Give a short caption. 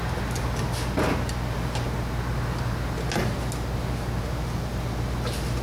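A few sharp small metal clicks from a pick working on a carburetor and its linkage.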